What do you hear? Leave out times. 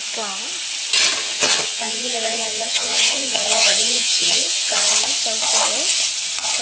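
Diced chow chow (chayote) sizzling in an aluminium kadai while a metal spatula stirs it, scraping and clinking against the pan.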